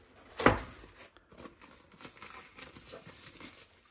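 Packaging rustling and crinkling as a portable monitor in its thin protective sleeve is lifted out of its foam box tray, with one louder, sharp rustle just under a second in and softer scattered rustles after.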